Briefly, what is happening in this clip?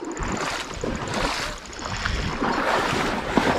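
Irregular splashing and sloshing of shallow river water, with wind rumbling on the microphone.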